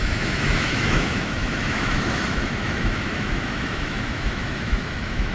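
Heavy sea surf breaking on rocks and washing back as foam. The rushing hiss swells about half a second in and then slowly eases off.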